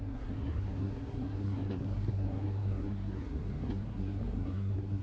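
A steady, loud low rumbling drone that holds the same pitch throughout, with faint ticks about one and a half and three and a half seconds in.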